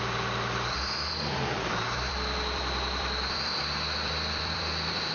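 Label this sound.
tractor engine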